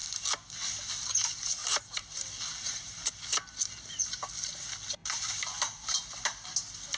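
Cleaver chopping carrots on a thick wooden chopping board: irregular sharp knocks over a steady background hiss.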